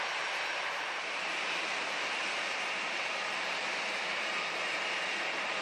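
Jet airliner engines running steadily: an even rushing noise with a faint whine through it, with no rise or fall.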